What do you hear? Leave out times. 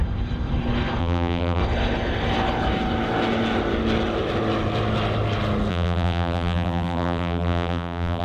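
Fairchild Swearingen twin-turboprop with Garrett TPE331 engines on final approach, its propellers and engines droning with a whine that slowly falls in pitch as it passes.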